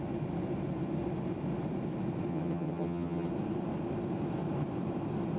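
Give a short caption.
Steady in-flight cabin noise of a Boeing 737: the constant drone of engines and airflow.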